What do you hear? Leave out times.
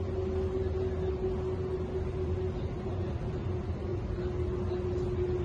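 1998 Mercedes-Benz O405N2 city bus with a ZF Ecomat 5HP automatic gearbox, heard from inside the passenger cabin while driving: a steady low engine rumble with a steady whine held over it.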